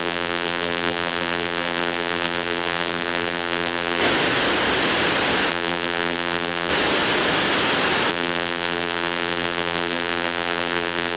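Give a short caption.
Mountain torrent rushing over boulders: a steady, loud wash of white water that does not change.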